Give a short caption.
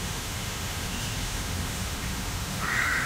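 A crow cawing faintly in the distance.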